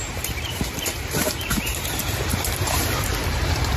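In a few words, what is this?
footsteps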